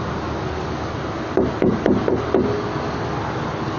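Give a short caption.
Knuckles knocking on the side door of a Toyota Liteace van, in three quick runs of four or five knocks each: the door before soundproofing.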